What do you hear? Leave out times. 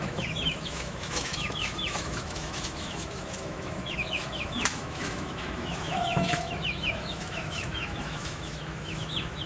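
Farmyard chickens calling, with clusters of quick high chirps and many scattered sharp taps.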